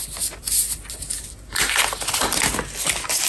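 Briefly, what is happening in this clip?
Clear plastic binder envelope pockets and polymer banknotes being handled: crinkling and rustling with scattered sharp clicks.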